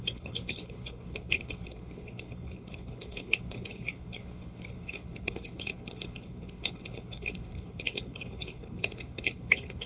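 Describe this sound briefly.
Aquarium filter running faintly: a steady low hum with an irregular light crackle of water and bubbles.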